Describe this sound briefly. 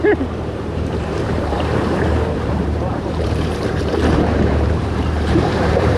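Sea waves washing against shore rocks, with wind buffeting the microphone.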